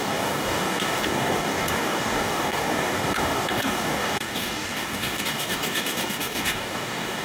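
Pruning saw cutting a thin bamboo stem laid on a rock: a few sharp knocks and scrapes as the blade is set on the stem, then quick, even sawing strokes in the second half, over the steady rush of a shallow stream.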